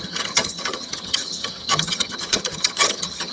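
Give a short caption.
Thin split-bamboo strips clicking and rattling lightly against one another as they are handled and woven into a bundle, in irregular small taps.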